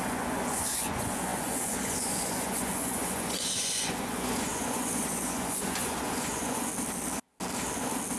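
Oiled hands gliding and kneading over the skin of a calf during a massage, a few soft swishing strokes over a steady low background hum. The sound drops out completely for a moment about seven seconds in.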